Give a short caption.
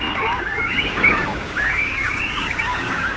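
Nesting colony of imperial cormorants calling: many short calls overlapping in a dense, continuous chorus as the crowded birds squabble over their nests.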